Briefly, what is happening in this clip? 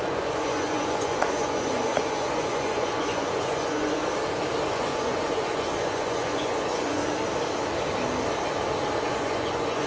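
Chocolate pancake batter sizzling in oil on a hot griddle: a steady hiss with a few faint crackles.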